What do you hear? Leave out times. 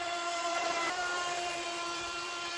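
Miniwerft Kaiser K 500 1:6 scale radio-controlled jetboat running across the water.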